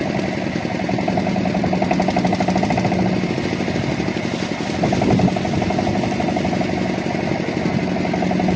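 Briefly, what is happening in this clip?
Lister-type diesel engine driving a centrifugal irrigation water pump, running steadily with a fast, even beat of firing strokes.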